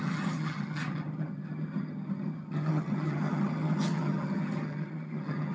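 A low, steady rumble from a television drama's soundtrack, heard through the TV's speaker.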